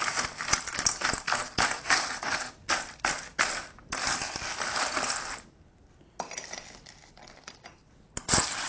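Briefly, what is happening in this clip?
Ice cubes being scooped with a spoon from a metal bowl and dropped into a glass mug: rattling, clinking and crunchy scraping in several spells.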